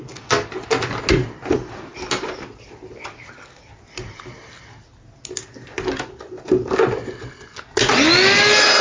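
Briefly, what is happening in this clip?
Electric balloon pump inflating a latex balloon.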